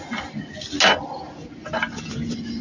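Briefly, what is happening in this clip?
Steel pipe with a hex end fitting being set down and handled on a steel work table: scattered metal clanks and knocks.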